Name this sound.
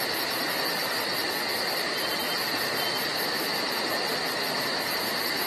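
insects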